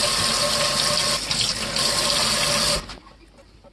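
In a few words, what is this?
faucet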